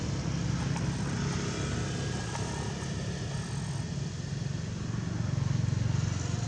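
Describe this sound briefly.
Steady low rumble with a continuous hiss, unchanging throughout.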